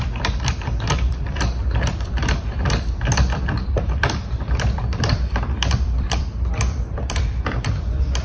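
Thule EVO Clamp roof-rack foot being tightened with its tensioning tool: a run of quick, uneven clicks, several a second, as the tensioning screw is turned during the first round of tensioning.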